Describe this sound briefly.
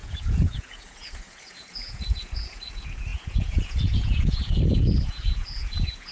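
Songbirds chirping and twittering, many short high notes one after another, over irregular low rumbles on the microphone.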